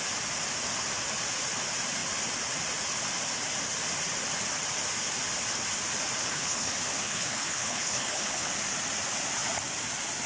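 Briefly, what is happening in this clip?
Small waterfall pouring into a rock pool: a steady, even rush of falling water.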